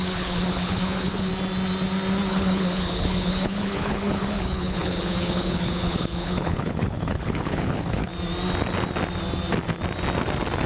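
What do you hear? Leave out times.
Quadcopter drone's electric motors and propellers buzzing steadily, heard close up from the drone itself: a strong hum with a thin high whine above it, the pitch wavering slightly as the drone manoeuvres.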